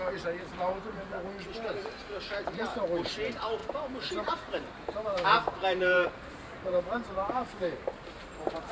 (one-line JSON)
{"title": "cologne, Burgmauer, Taxifahrer Konversation - cologne, burgmauer, taxistand", "date": "2008-04-09 12:36:00", "description": "Taxifahrer am Stand, Konversation im oeffentlichen Raum - Thema hier:Islam und Moschee in Koeln\nproject: social ambiences/ listen to the people - in & outdoor nearfield recordings", "latitude": "50.94", "longitude": "6.96", "altitude": "60", "timezone": "Europe/Berlin"}